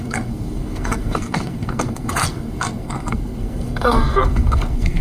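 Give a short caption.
Irregular light metallic clicks and taps as a Noctua NH-U9S tower CPU cooler is handled and seated onto its mounting bars and screws.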